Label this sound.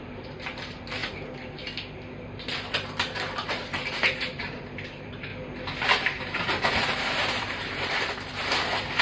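filter cartridge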